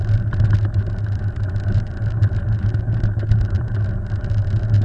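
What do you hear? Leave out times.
Steady low rumble of wind and tyres rolling down a dirt singletrack, picked up on a body-mounted action camera, with frequent small rattles and knocks from the rough trail.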